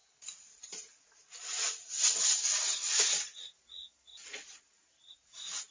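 Steel shovel scraping and tipping loose soil around a brick pit, a gritty pouring and scraping. The longest burst comes about one and a half to three seconds in, and shorter scrapes follow near the end.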